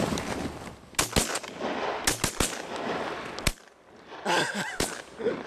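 Volley of shotgun shots from several duck hunters firing at passing ducks: about seven sharp blasts, six packed into the span from about a half to three and a half seconds in and a last one about a second later.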